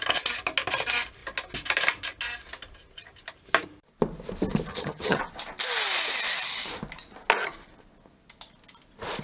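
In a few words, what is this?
power drill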